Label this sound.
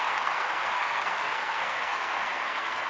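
applause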